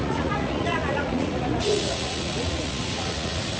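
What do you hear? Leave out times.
Busy restaurant ambience with indistinct voices in the background.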